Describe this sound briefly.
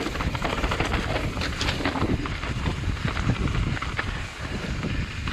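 Kona Process 153 mountain bike riding fast down a dirt trail: wind buffeting the microphone, tyres rolling over dirt, and the chain and frame clattering over bumps.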